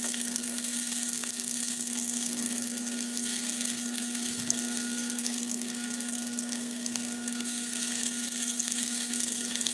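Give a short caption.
Skinless longganisa sausages sizzling steadily in oil in a nonstick frying pan.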